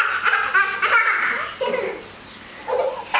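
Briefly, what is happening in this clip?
A young girl laughing hard in three bursts with short pauses between.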